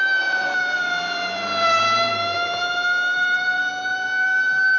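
Ambulance siren sounding one steady held tone that dips slightly in pitch about two seconds in and then rises back, with a low rumble briefly under it.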